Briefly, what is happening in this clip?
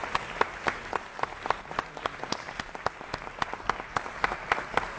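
Audience applauding.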